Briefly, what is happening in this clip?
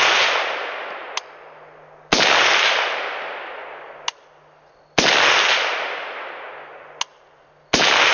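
Ten single suppressed shots from a Zastava PAP M92 AK pistol in 7.62×39 fitted with a 30-calibre suppressor.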